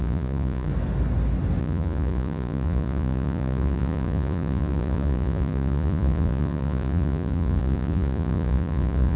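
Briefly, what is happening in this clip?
Low, steady rumble on the deck of a moving cruise ship.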